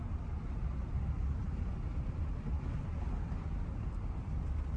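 Steady road and wind noise in the cab of a 1999 GMC Sierra pickup driving with its windows down, with a heavy low rumble underneath.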